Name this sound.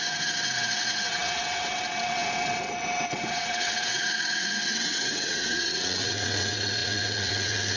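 electric motor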